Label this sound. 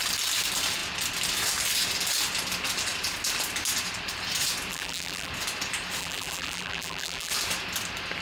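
foil wrapper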